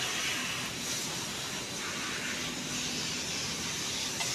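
Steady din of battery assembly-line machinery running, dominated by a strong hiss, with a single sharp click near the end.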